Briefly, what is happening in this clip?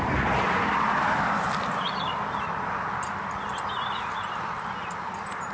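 A vehicle passing on the road.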